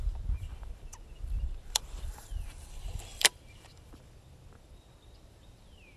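Low rumble of wind and handling on the microphone, then two sharp clicks of a baitcasting reel being handled, the second louder, about a second and a half apart.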